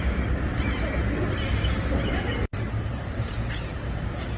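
Outdoor street ambience: a steady low rumble with faint bird calls over it. The sound cuts out for an instant about two-thirds of the way through.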